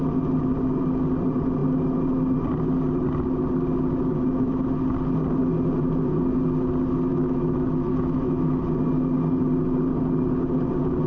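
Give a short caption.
Harley-Davidson's V-twin engine cruising at a steady highway speed, its pitch holding constant, over a constant rush of wind and road noise.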